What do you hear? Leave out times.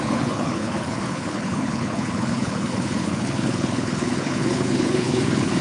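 Steady low outdoor rumble, like distant traffic.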